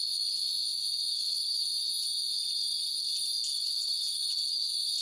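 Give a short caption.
Many Japanese furin wind bells tinkling lightly and irregularly in the breeze, over a steady, dense chorus of summer cicadas that is the loudest sound throughout.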